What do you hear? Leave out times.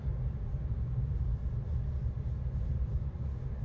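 Inside a moving passenger train: a steady low rumble of the running train and its wheels on the rails, with no distinct events.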